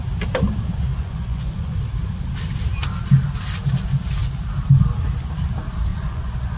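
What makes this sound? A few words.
bamboo slats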